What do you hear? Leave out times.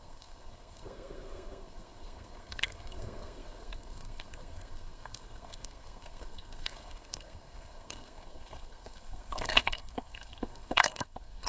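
Sea water sloshing and gurgling around a camera held just below the surface.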